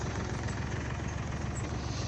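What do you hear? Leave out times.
Farm tractor's diesel engine running steadily under load as it pulls a mounted three-row bulb planter, with a rapid, even knocking beat.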